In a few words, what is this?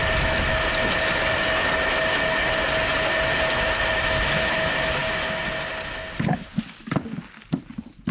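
walnut huller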